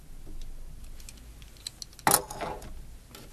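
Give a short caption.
Small clicks and light rattles of a plastic CD/DVD player loader mechanism being handled and shifted by hand.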